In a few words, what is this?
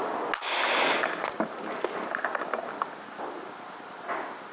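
air rifle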